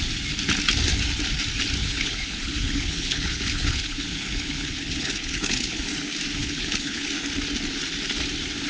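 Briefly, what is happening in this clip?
Mountain bike rolling over a dirt and gravel track, with a crackly hiss of tyres on the loose surface. Wind buffets the camera microphone in an uneven low rumble.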